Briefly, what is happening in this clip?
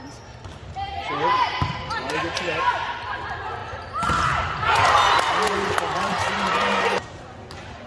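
Indoor volleyball rally in a large gym: players and spectators call out and shout over one another, with sharp thuds of the ball being passed, set and hit.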